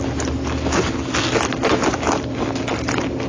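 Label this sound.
handbag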